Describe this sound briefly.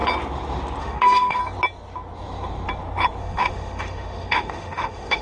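Metal towing rigging (chains, shackles and hooks) clinking as it is handled. The clinks are sharp, ringing and irregular.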